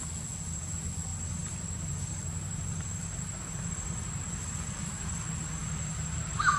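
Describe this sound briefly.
Forest ambience: a steady high insect whine over a faint low rumble.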